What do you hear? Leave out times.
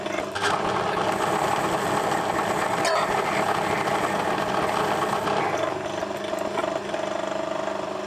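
Small metal lathe running steadily as the tool turns a mild steel crankshaft piece down to diameter, with a couple of single clicks.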